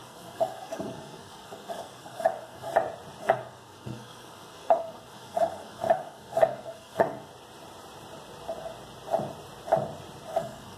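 Kitchen knife chopping an onion on a wooden cutting board: an uneven run of short sharp knocks, about two a second, with brief pauses between runs.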